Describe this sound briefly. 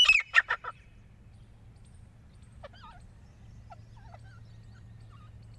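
Male grey francolin calling: a couple of single sharp notes.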